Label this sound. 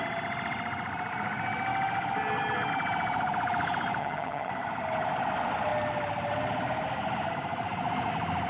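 siren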